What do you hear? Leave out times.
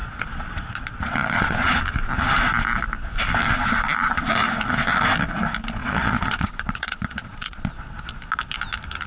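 Gusty outflow wind from a dry microburst buffeting the microphone.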